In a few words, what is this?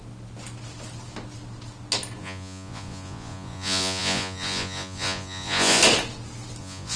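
power wrench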